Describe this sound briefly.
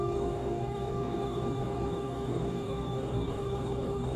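Helicopter running steadily: a constant engine drone with a steady high whine.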